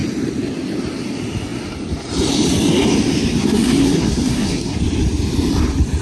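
Wind rushing over the microphone and a steady rumble of riding down a groomed snow slope. About two seconds in, a louder hissing scrape of snow joins in, as from board edges carving.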